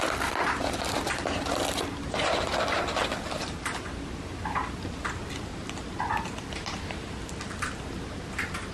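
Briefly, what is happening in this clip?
An African grey parrot working at a paper-wrapped foraging box with its beak.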